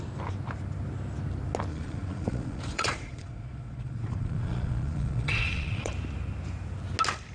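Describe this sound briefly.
Softball bat striking pitched balls.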